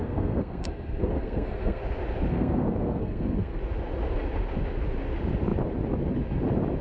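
Wind buffeting the camera microphone: a loud, steady low rumble.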